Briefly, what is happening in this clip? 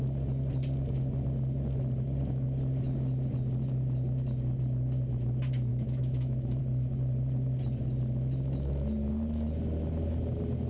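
Race car engine heard from inside its stripped, roll-caged cabin.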